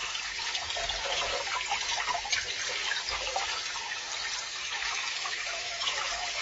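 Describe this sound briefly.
Sink tap running steadily, the water splashing over hands and a Budgett's frog as it is rinsed and landing in a shallow plastic tub of water below, a continuous light splashing trickle.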